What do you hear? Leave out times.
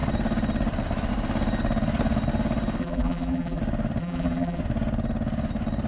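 An engine running steadily at a constant pitch, a low even hum.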